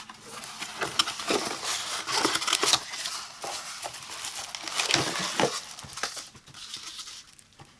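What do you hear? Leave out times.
Hands handling a cardboard product box: tapping, sliding and scraping on the card, with sharp ticks and a tear as the seal sticker is peeled and the box is opened.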